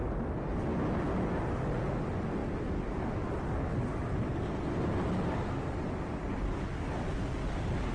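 Steady loud rumbling roar of the erupting Cumbre Vieja volcano on La Palma, even and unbroken, cutting off abruptly near the end.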